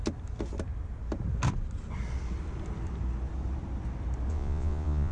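A series of sharp clicks and knocks from a car door and its latch being handled, the loudest about one and a half seconds in, over a steady low rumble.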